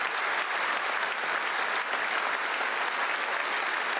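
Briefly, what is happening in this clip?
Audience applauding steadily.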